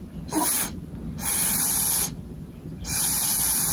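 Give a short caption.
Breath blown hard in three short puffs.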